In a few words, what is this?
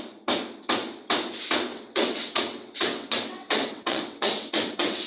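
hammer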